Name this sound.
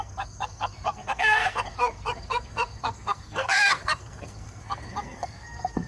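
chicken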